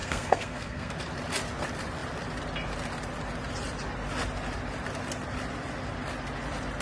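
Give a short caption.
Steady low hum of a vertical clothes baler's hydraulic power unit running while the bale is held pressed.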